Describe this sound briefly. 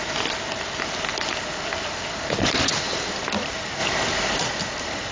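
Scattered soft taps and clicks from a Bengal kitten stepping on and pawing a white MacBook's plastic keyboard.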